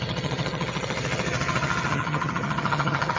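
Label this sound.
tiller engine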